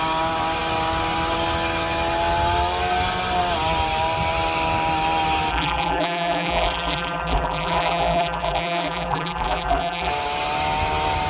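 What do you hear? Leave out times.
Chainsaw running continuously, its pitch repeatedly sagging and recovering as it works through the cut.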